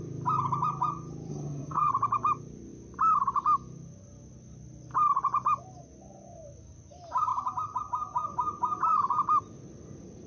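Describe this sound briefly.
Zebra dove (perkutut) cooing.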